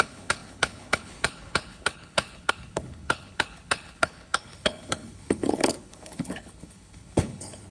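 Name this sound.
hammer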